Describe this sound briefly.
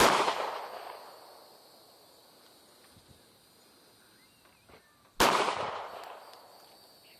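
Hi-Point 9mm pistol firing six shots.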